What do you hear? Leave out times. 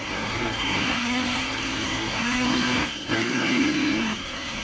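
Kawasaki dirt bike engine under way, revving up and easing off as the rider works the throttle and gears.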